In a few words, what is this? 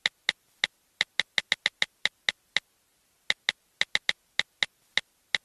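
keyboard click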